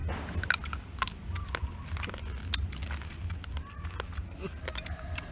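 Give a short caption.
Eating cooked crabs by hand: shells cracking and clicking as they are broken apart with the fingers, with crunchy chewing, in many quick irregular clicks over a steady low rumble.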